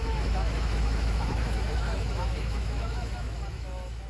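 Cabin noise of a moving bus heard from inside: a steady low rumble from the engine and road.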